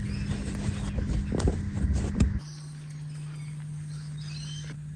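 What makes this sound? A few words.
seat cover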